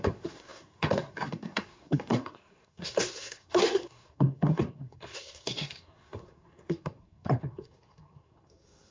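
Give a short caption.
Plastic dry-food storage containers being handled and set down on a cupboard shelf.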